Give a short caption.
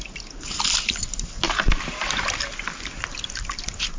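Boiled rice being ladled out of a pot of boiling water into a plastic colander: water sloshing, draining and dripping back into the pot, with sharp knocks of the ladle against the pot now and then.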